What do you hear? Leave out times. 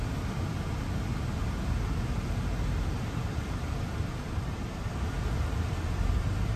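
Steady road noise inside a moving car's cabin: a low rumble of tyres and engine with a faint hiss of air, unchanging throughout.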